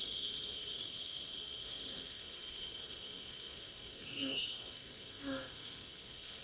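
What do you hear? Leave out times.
Steady chorus of insects, a shrill high-pitched hum that holds through, with a few scattered sharp clicks and knocks.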